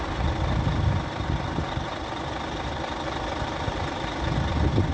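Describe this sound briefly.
Scania R440 truck's 13-litre six-cylinder diesel engine idling steadily, with wind buffeting the microphone in uneven low gusts.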